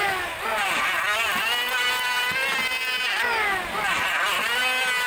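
Electric hand planer cutting along a teak board, its motor whine repeatedly dropping and rising in pitch, with steadier stretches between.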